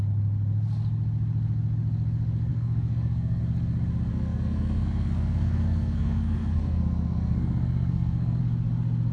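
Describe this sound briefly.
A Corvette C3's V8 engine running steadily as the car drives along, heard from inside the car.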